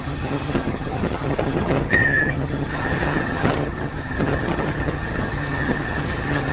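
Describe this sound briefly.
Motorcycle cruising at road speed: a steady rumble of engine, tyres and wind on the bike-mounted microphone.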